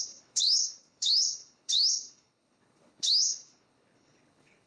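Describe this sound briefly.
Male sunbird singing.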